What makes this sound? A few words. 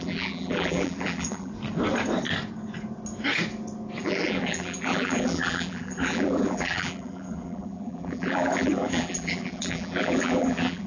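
dog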